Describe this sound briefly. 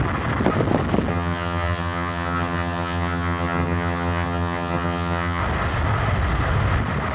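Subaru car driving at speed, heard from inside the car.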